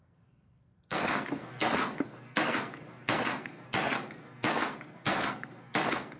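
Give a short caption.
A few metallic clicks as a fresh magazine goes into a blowback 9mm AR carbine fitted with a Mercury Precision bolt and a mil-spec extractor.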